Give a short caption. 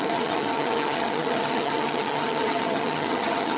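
Steady machine hum from a powered-up Hitachi Seiki HPV 23 CNC lathe: an even hiss with a few steady tones held throughout.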